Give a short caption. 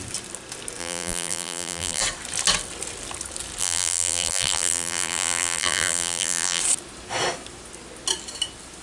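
Kitchen utensil clatter.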